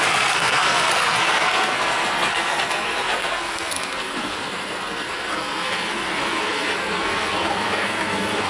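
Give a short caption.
Model trains rolling along the track close by.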